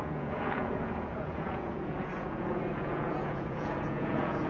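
Steady street traffic noise with a continuous low hum, and faint voices in the background.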